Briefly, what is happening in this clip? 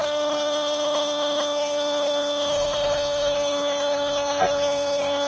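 A football commentator's long, unbroken goal cry held on one high steady note over the stadium noise.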